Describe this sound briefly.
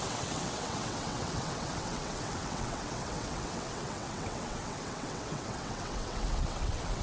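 Fountain water splashing into basins.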